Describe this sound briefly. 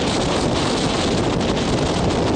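Strong wind buffeting the microphone, steady and loud, over the rush of breaking surf.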